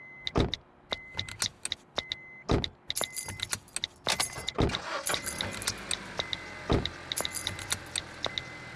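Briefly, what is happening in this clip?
Sharp tap clicks of a phone's on-screen keyboard.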